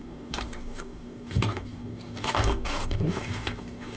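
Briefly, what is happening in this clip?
Paper wrapper and cardboard burger box rustling and crinkling as hands handle a burger.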